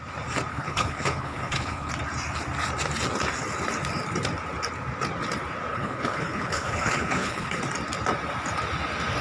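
Inline skate wheels rolling over rough asphalt: a steady rolling noise with scattered clicks and knocks.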